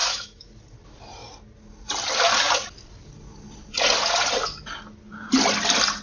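Water poured from a measuring cup into the stainless steel boiler of a Wein 3 still, in separate pours: the end of one at the start, then three more about one and a half to two seconds apart. The boiler is being topped up with 1.8 litres of water over the herb infusion before distillation.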